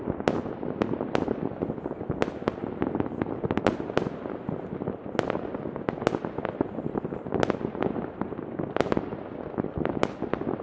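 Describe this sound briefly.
Many fireworks going off at once across a town: a dense, unbroken wash of bangs and crackles.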